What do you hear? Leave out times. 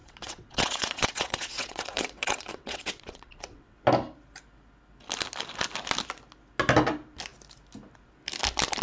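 Plastic wrapper of a hockey card box torn off and crinkled by hand in several rustling bursts, with a couple of sharp snaps.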